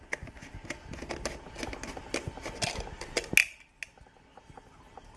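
Rapid, irregular clicking and scraping of a Rhinoclemmys wood turtle's claws and shell against a plastic tub, loudest just before three and a half seconds in, then only a few scattered clicks.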